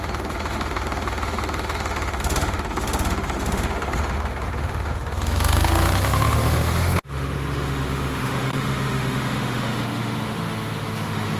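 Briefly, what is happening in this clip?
Sonalika 50 RX tractor diesel engine working under load, towing another tractor by a chain.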